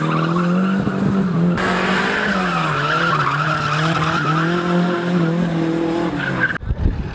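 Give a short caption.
Drift car engine revving hard, its pitch rising and falling again and again as the car slides, with tyres skidding and squealing on the asphalt.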